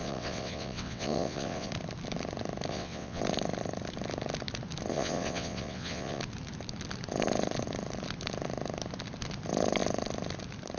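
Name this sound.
cat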